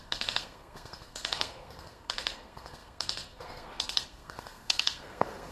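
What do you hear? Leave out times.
Footsteps crunching through dry twigs and brush.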